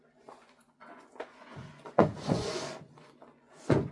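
Knocks and scraping from a small wooden bookshelf speaker cabinet being handled and set down on a wooden table, with two louder thuds, one about two seconds in and one near the end, over a faint steady hum.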